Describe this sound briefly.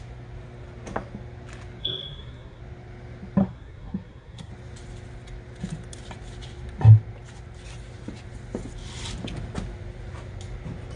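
Scattered metallic clinks and light knocks of parts and tools being handled on a Flygt pump's metal housing.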